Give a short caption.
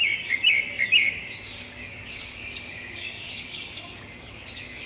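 Small birds chirping and singing together: dense clusters of quick rising and falling chirps.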